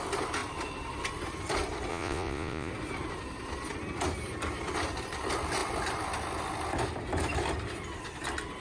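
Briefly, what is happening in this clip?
Peterbilt 320 garbage truck with an Amrep HX-450 automated side-loader arm, running as it works the arm and pulls forward.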